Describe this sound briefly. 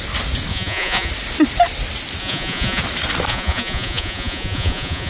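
Wind rumbling on the microphone.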